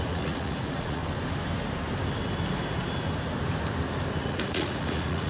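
Steady background hiss and low hum under a quiet meal eaten by hand, with a few faint clicks and one sharp click near the end.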